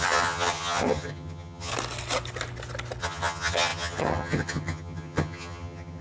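Plastic blister pack crinkling and cardboard backing tearing as a die-cast toy car package is opened by hand, followed in the second half by a few sharp clicks and taps as the small metal car is freed and set down on the table.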